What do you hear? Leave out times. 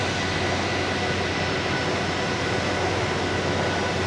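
Airbus A330-300 airliner's jet engines running at low taxi power: a steady rushing noise with a whine held at several unchanging pitches.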